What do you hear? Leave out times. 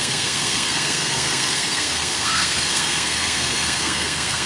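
Steady hiss and sizzle of chicken pieces cooking in a steaming pot.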